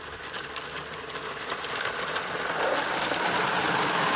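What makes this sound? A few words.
toy trike wheels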